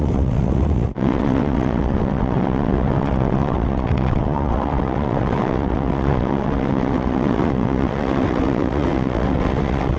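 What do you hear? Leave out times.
Heavy wind buffeting on a GoPro's microphone on a fast-moving Honda S2000 on a gravel road, with the car's running noise underneath.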